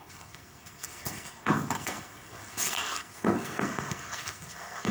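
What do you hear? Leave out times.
Large plastic building blocks knocking and clicking together as they are handled and set down, about five sharp knocks at irregular intervals, with soft rustling between them.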